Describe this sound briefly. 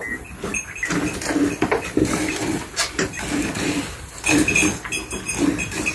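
A cow being milked by hand into a steel bucket already well filled with frothy milk.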